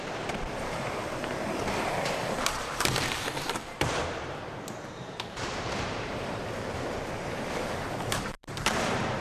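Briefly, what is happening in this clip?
Skateboard wheels rolling over wooden skatepark ramps, with sharp clacks from the board during tricks. The sound drops out abruptly several times where clips are cut together.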